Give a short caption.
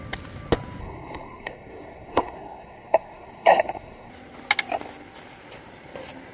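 Knife blades cutting green stems on a wooden cutting board.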